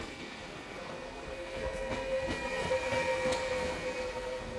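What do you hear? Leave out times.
NS double-deck electric InterCity train running past close by: its wheels click over the rail joints and points, over a steady whine.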